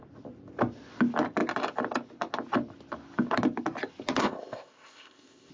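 Half-inch wrench clicking and knocking on a toilet flange-bolt nut in quick, irregular strokes as the nut is worked loose; the clatter stops about four and a half seconds in.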